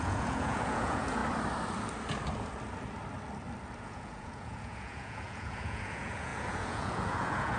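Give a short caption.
Lego City passenger train (60197) rolling along plastic Lego track.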